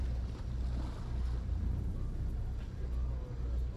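Sportfishing boat's engine running as the boat motors along, a low, uneven rumble, with wind buffeting the microphone.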